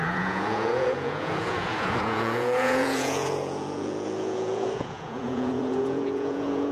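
Sports car accelerating hard away from a standstill. Its engine note climbs steeply, drops back at each gear change and climbs again through several upshifts.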